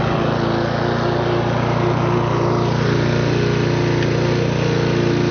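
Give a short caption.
Hayter 41 auto-drive lawnmower's petrol engine running steadily, just adjusted to about the right speed.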